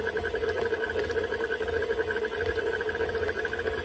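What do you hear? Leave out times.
Electric stand mixer kneading bread dough with its dough hook, the motor running with a steady whine and hum.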